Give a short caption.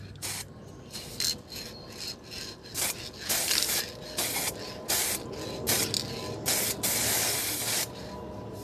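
Aerosol spray paint can spraying in many short bursts.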